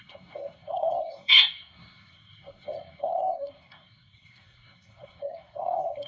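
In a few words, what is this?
dove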